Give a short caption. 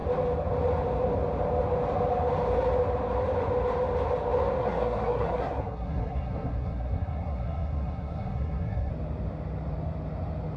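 Vancouver SkyTrain Expo Line train, driven by linear induction motors, running along the track with a steady rumble and whine.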